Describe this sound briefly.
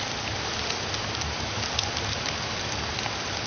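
Wood fire burning in a sauna stove's firebox: irregular sharp crackles and pops from the burning logs, with a steady low hum underneath.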